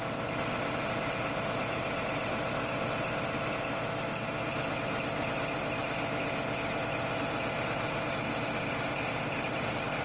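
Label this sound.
diesel locomotive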